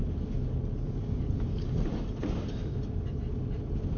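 Van driving along at low speed, heard from inside the cab: a steady low rumble of engine and road noise.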